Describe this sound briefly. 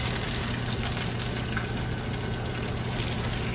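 Eggs frying in hot vegetable oil in a nonstick pan: a steady, even sizzle.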